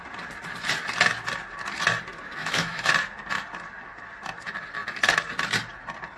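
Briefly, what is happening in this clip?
Balls rolling around the clear plastic funnel bowls of a toy marble run: a continuous rolling sound with frequent sharp clacks as they hit one another, drop into the centre tubes and rattle down the plastic pipes.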